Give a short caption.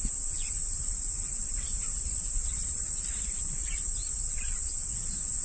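Steady high-pitched drone of insects, with a low rumble underneath and faint scattered short chirps.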